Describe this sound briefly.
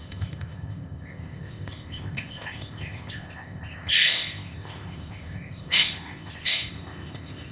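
Scissors snipping through jade bonsai branches.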